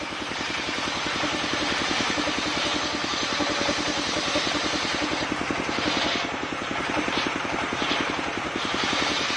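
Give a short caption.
Engine of a vehicle-mounted circular sawmill running steadily with a fast, even pulsing beat, driving the spinning circular saw blade as mahogany boards are worked on its table.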